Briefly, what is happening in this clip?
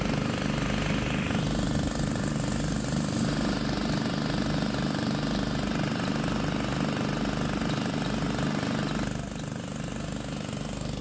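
Small gasoline engine of a floating gold suction dredge running steadily, driving its water pump, with a rapid, even chugging.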